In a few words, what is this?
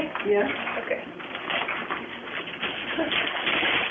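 rustling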